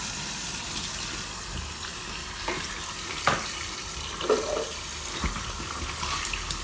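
Tap water running steadily into a stainless steel sink, splashing as snakehead fish are rinsed and handled under it, with a few sharp knocks around the middle.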